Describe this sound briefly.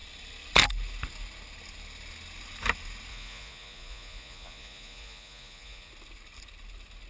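Dual-sport motorcycle riding over a rough dirt trail: a steady low rumble of engine and riding noise, broken by three sharp knocks as the bike and camera jolt over bumps.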